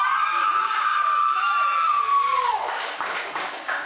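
A spectator's long, high-pitched yell, held for nearly three seconds and sliding slightly down before it breaks off, followed by scattered clapping.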